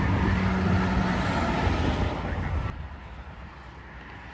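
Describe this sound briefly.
Highway traffic with tractor-trailers passing.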